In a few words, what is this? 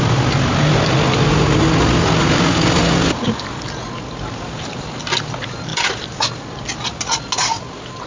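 chewing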